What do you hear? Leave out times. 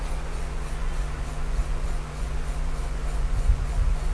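Room tone from the recording microphone: a steady low hum with faint hiss and no distinct events.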